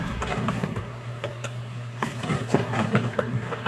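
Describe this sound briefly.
Metal cans and stock being handled: scattered knocks and clicks.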